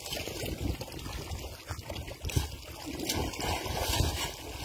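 Shallow water sloshing and splashing as people wade and drag a fishing net through it, with a few sharper splashes in the second half.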